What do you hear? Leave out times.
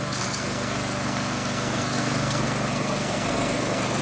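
Small single-cylinder petrol lawn-mower engine on a homemade remote-controlled mower, running steadily at a constant speed.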